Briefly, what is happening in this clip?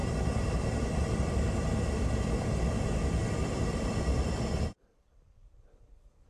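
Helicopter in flight.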